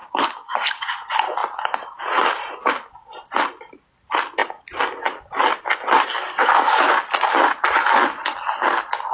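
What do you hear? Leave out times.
Refrozen ice dusted with matcha and milk powder being bitten and chewed: dense, rapid crunching.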